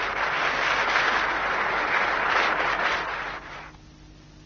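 A burst of rushing noise, about four seconds long, that swells in and then stops, over a steady low electrical hum.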